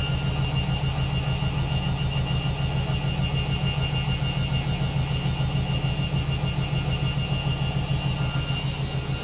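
LOGIK front-loading washing machine on an intermediate spin: the drum spins at a steady speed with a low motor hum and a steady high-pitched whine.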